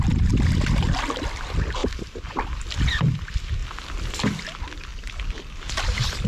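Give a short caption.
Wooden canoe paddles dipping and splashing in lake water during paddling, with a few sharper strokes standing out, over a steady low rumble.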